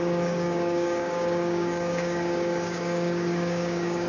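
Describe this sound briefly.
Hydraulic scrap metal baler running, its hydraulic pump giving a steady, loud pitched hum.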